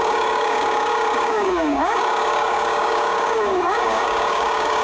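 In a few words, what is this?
motorcycle engine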